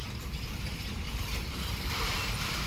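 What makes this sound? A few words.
freight train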